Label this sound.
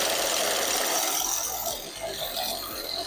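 reciprocating saw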